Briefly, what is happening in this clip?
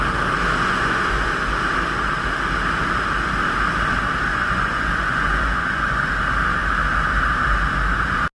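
Steady rush of airflow over a camera mounted on a glider's wing in flight.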